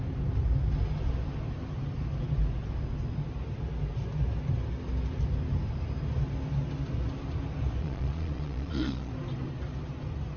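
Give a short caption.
Inside a 71-932 "Nevsky" low-floor tram on the move: a steady low rumble of wheels and running gear.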